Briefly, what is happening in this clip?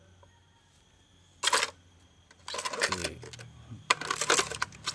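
Bonsai training wire being handled and bent around the branches of a ficus bonsai: scattered clicks, scrapes and short rattling clusters of wire.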